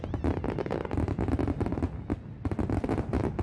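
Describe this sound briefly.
Fireworks display.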